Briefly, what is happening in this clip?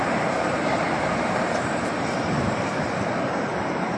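Steady, dense din of a huge crowd of pilgrims circling the Kaaba, countless voices and footsteps blending into one continuous murmur.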